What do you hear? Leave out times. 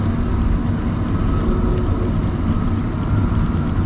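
Steady low rumble of wind and tyre noise from an early-1970s Peugeot UJ-10 ten-speed bicycle rolling along, picked up by a camera mounted on the bike.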